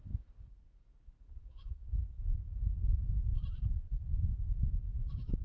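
Goat bleating three times, short calls about two seconds apart, over a low wind rumble on the microphone.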